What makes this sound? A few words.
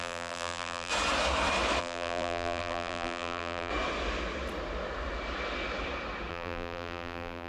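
jet engine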